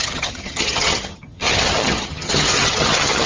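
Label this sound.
plastic bag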